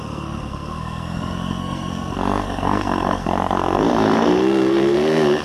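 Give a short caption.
Yamaha YZ250F dirt bike's 250 cc four-stroke single-cylinder engine under way, revving up and dropping back repeatedly as the throttle is opened and shut.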